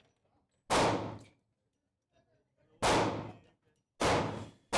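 Four handgun shots, each a sharp bang trailing off in a short echo from the indoor range: one about a second in, then three more from about three seconds in, roughly a second apart.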